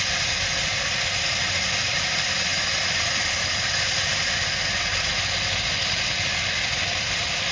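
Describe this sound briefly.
Diesel engines of heavy site machinery running steadily.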